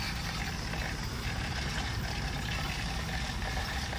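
Tow truck's engine idling steadily, a continuous low rumble.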